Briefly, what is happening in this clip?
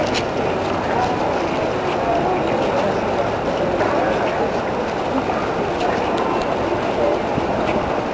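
Large crowd of marchers: a steady murmur of many low voices and movement, with no single voice standing out.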